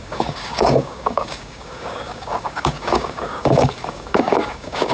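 Irregular light taps and rustles of a small product box and the bottle and cloth inside it being handled and packed back together.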